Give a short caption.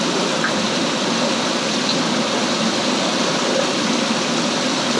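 Mountain stream water flowing steadily over rocks, an even rushing noise.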